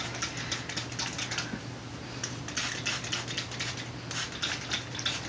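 Rapid, soft crackling and clicking handling noises in short runs as hands work through hair close to the microphone, over a faint steady low hum.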